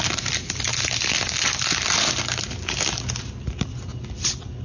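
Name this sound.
card pack wrapper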